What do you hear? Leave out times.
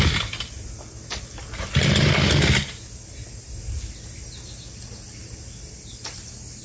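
A 43cc two-stroke engine on a pole hedge trimmer being pull-started on its recoil starter.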